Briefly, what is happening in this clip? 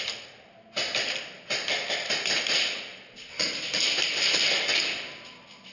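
Bursts of airsoft gun fire echoing in a concrete-block building: five rapid rattling strings of shots with sharp starts.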